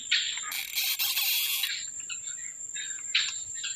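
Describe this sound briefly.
Outdoor ambience with a steady high-pitched insect drone and many short, repeated chirps of birds or insects.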